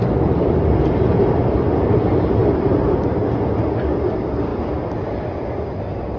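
MTR Island Line M-Train running past the platform behind the screen doors, its wheels and motors rumbling steadily and slowly fading as the train pulls away.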